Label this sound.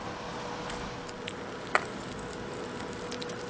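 food mashing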